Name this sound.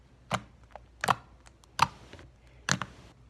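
slime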